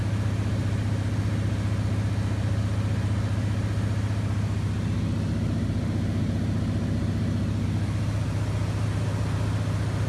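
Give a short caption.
Small propeller plane's engine and propeller droning steadily inside the cabin in flight, with air noise.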